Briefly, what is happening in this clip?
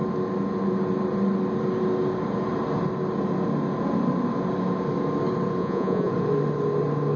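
Steady mechanical hum: a constant drone with one steady higher tone over an even background hiss, unchanging throughout.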